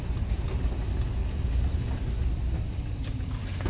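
Low, steady rumble of a campervan's engine and road noise, heard from inside the cab while driving.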